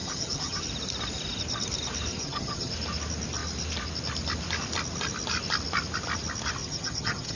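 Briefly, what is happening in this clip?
Domestic ducks quacking in rapid runs of short calls.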